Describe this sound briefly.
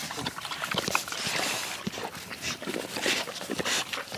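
A dog lapping and slurping water from a metal pot: a dense, irregular run of quick wet clicks and splashes.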